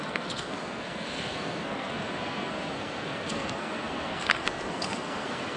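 Steady surf wash and wind buffeting the microphone on an open beach, with a few faint clicks near the end.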